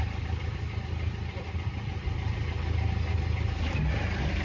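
Yanmar 4JHE four-cylinder marine diesel engine idling steadily, with a faint knock about a second and four seconds in.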